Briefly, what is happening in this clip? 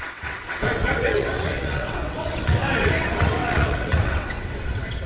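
Basketball game sounds in a gym.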